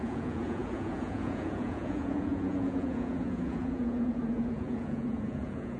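Rubber-tyred Montréal Metro train running at the platform: a steady rumble with a low hum that drops slightly in pitch around the middle.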